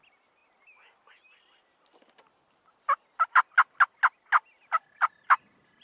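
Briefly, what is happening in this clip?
Turkey calling.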